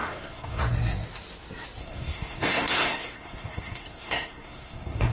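Handheld pineapple corer being pulled up out of a pineapple, its spiral of cut fruit scraping and rubbing against the shell, in a series of strokes with a louder one about two and a half seconds in.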